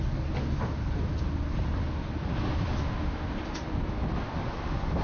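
Steady low rumble of a ferry's engines and machinery, with a few faint clicks.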